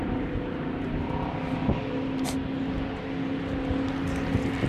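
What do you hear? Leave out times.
An engine running steadily, a low even hum, with a few scattered knocks.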